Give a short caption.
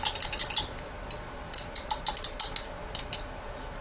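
Metal tweezers clinking and rattling against a glass jar as they are swished about to clean off paint.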